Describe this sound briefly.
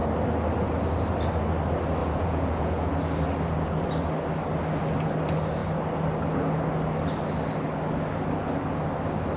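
Insects chirping: short high chirps repeating irregularly at two alternating pitches over a steady low hum and rushing background.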